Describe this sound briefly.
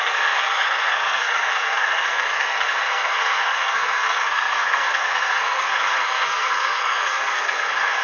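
HO scale model freight train rolling along the track.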